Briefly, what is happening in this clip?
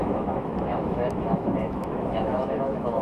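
Running noise heard inside a JR West 223 series 2000 electric train at speed: a steady rumble of wheels on rail.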